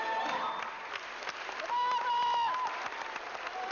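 A choir's final sustained chord ends about half a second in, and audience applause follows. About two seconds in, a loud, high held call with a falling end rings out over the clapping.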